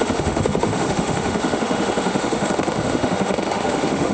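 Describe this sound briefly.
Boeing CH-47 Chinook tandem-rotor helicopter running.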